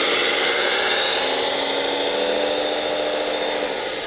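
Electric drive and hydraulic pump of a 1/14 scale metal RC hydraulic wheel loader whirring as the model is driven round, with a low steady hum in the middle. A high whine falls in pitch near the end.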